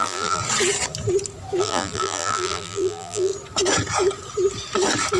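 A spoon scraping and clinking against a clay bowl and wooden mortar as pounded lovi chutney is scooped out, in scattered short clicks. A short chirp repeats evenly in the background, about two and a half times a second.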